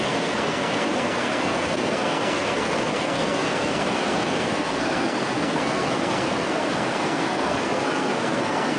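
Floodwater in a swollen, muddy river rushing past: a steady rush of turbulent water.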